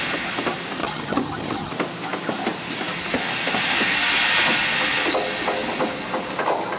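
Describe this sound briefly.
Book production machinery running.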